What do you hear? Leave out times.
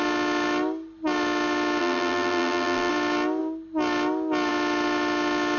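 Locomotive air horns blown one after another on compressed air, each sounding a multi-note chord.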